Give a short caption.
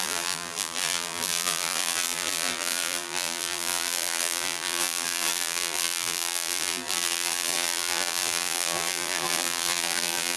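Aluminium foil crinkling and rustling with many small crackles as hands press and fold it around a slab of grilled honeycomb.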